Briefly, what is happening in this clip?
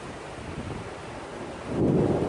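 Thunderstorm: steady rain hiss.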